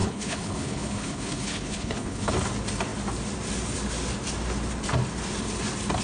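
A steady low hum with a few light clicks and knocks, as a plastic-gloved hand pinches off çiğ köfte paste from the mound on a stainless steel tray.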